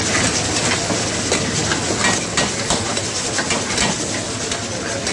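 A long metal ladle scraping and knocking against an iron karahi as raw chicken pieces are stirred in hot oil, with sharp clanks scattered over a steady sizzle.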